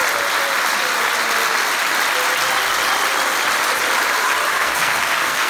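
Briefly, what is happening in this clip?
Audience applauding steadily and at length.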